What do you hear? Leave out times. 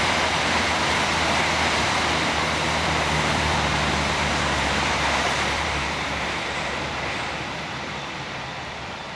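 Diesel-hauled express passenger train passing at speed.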